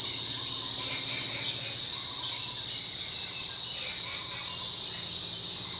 綠屋民宿, 埔里鎮桃米里 - In the morning
In the morning, Bird calls, Crowing sounds, Cicadas cry, Frog calls
Zoom H2n MS+XY
Nantou County, Taiwan, June 2015